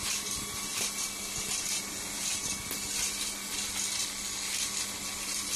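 Battery-powered LEGO Power Functions train running on plastic LEGO track. Its motor gives a steady low hum under a light hiss, and irregular short clicks come as the wheels cross the track joints.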